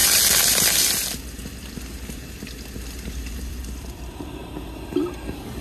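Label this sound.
frying pan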